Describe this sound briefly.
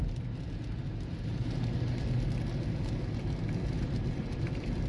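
Steady road noise heard inside a moving car's cabin: a low engine and tyre rumble on a wet road, with light rain spattering on the car.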